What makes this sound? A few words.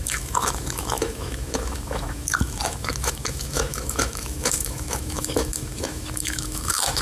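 chewing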